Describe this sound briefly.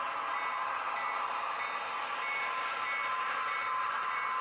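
HO-scale model train running on the track, its rolling noise growing louder as it approaches, with a short high beeping tone coming and going throughout.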